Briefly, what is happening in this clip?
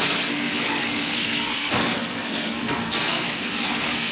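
Horizontal form-fill-seal pouch packaging machine running through its cycle.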